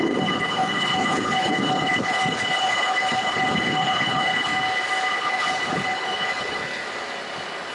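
Warning bells of a Dutch automatic half-barrier (AHOB) level crossing ringing steadily as the barriers close, signalling an approaching train. Most of the ringing drops out about three quarters of the way through, leaving one fainter high tone.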